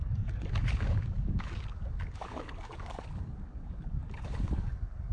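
Wind buffeting the microphone in a steady low rumble, with irregular splashes and sloshes of shallow stream water as a wader's legs push through it, roughly one every second.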